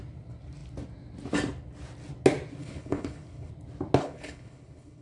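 A metal spoon clicking and scraping against a plastic tub while stirring seasoned raw chicken pieces: a handful of irregular short knocks.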